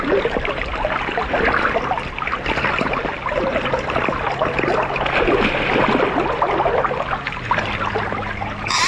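River current gurgling and splashing as a hooked rainbow trout thrashes at the surface beside the landing net. There is a brief loud burst near the end.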